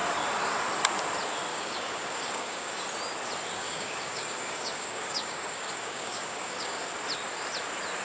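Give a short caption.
A diesel-hauled passenger train pulling out.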